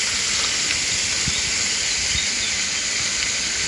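Steady outdoor background hiss with low rumbling underneath and a couple of soft knocks, about one and a half and two and a half seconds in.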